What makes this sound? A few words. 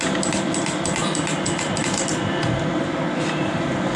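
computer mouse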